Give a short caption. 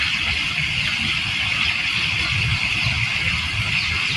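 Lake water lapping, a steady wash of noise with a low rumble underneath and no distinct splashes.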